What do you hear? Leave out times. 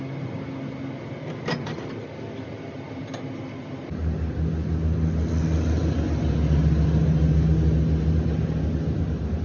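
Metal lathe running steadily, with a faint constant high whine over its hum.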